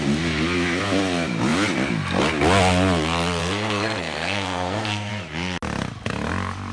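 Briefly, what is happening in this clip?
Enduro dirt-bike engines revving hard on a steep climb.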